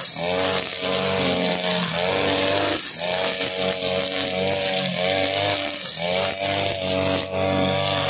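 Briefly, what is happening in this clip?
Husqvarna 542RBS backpack brush cutter's two-stroke engine running at high revs with its nylon trimmer line cutting grass.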